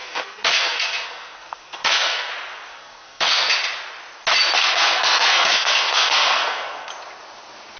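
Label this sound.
revolver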